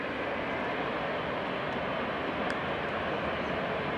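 Jet engines of a Boeing 737 airliner rolling along the runway: a steady rushing engine noise that grows slightly louder.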